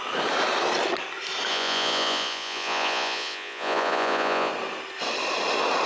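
Breathing on an open headset microphone: hissing breaths of about a second each, three times, some cut off sharply, with one sharp click about a second in.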